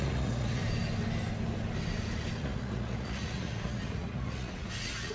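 A passing train's steady running noise on the rails, fading gradually over the last second or so.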